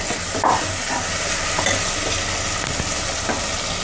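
Onion-tomato masala frying in freshly added ghee in a pressure cooker, sizzling steadily, while a metal spoon stirs it and knocks against the pot about five times.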